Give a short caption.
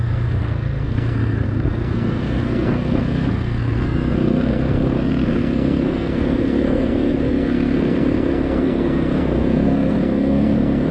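Enduro motorcycle engine running as it is ridden off-road, its revs rising and falling with the throttle.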